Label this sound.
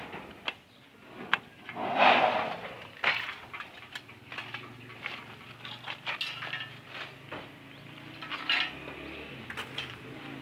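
construction work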